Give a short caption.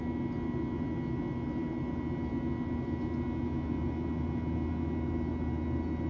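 Steady cabin noise inside a Boeing 737-900ER climbing out: an even rush of air and engine noise from its CFM56-7B turbofans, with a few steady hum tones running through it.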